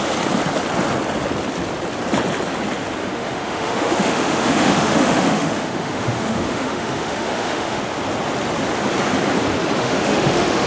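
Sea waves washing against a rocky shoreline: a steady rush of surf that swells louder about three and a half to five and a half seconds in and again near the end.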